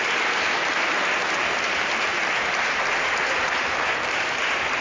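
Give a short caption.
An audience of schoolchildren applauding.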